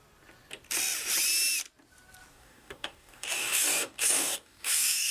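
Cordless drill/driver turning a bolt in a wooden crib rail: one run of about a second, then three shorter runs in quick succession near the end, each a high motor whine that rises as the bit spins up. Light clicks of the tool and bolt between the runs.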